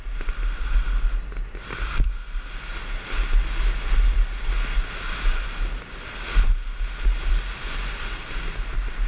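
Heavy wind buffeting on a helmet-mounted camera's microphone while a dirt bike is ridden, with the bike's engine running underneath and easing off briefly twice.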